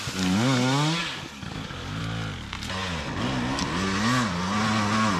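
Enduro dirt bike engines revving, the pitch rising and falling again and again as the throttle is worked.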